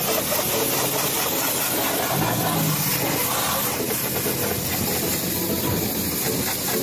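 Pressure washer jet hissing steadily as it sprays a car's rear bumper and the wet ground, with a steady machine drone from the washer running underneath.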